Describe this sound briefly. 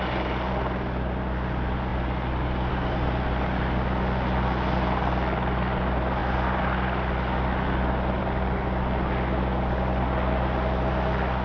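Eurocopter (Airbus) EC120B Colibri helicopter hovering and air-taxiing low over the ground, with its Fenestron ducted tail fan. The rotor and engine run steadily: a constant low rotor thrum under a broad rushing noise, holding the same level throughout.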